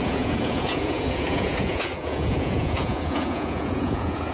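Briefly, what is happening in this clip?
A New Holland tractor and the potato harvester it pulls running in the field. The first part is a mixed machinery rattle with a few sharp clicks.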